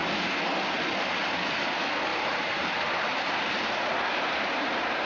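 Jet engines of an Airbus A340-600, a four-engine airliner, running at high power as it rolls along the runway: a loud, steady jet noise.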